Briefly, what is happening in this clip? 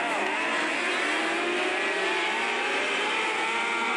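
A pack of small open-wheel dirt-track race cars running together: several engines at once, their pitches rising and falling as they rev, loud and continuous.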